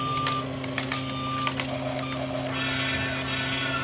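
Small electric motor of a toy remote-control excavator whirring steadily, with several sharp clicks in the first two seconds.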